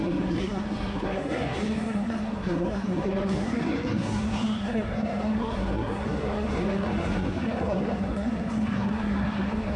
neoscenes: 1 Martin Place, guitarist